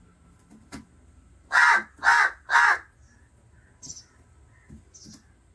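House crow cawing three times in quick succession, about half a second apart, followed by a few faint short taps.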